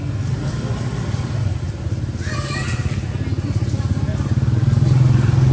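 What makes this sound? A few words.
engine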